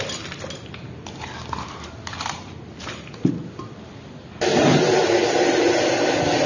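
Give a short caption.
Light clicks and rustles of ingredients dropped into an aluminium pressure cooker.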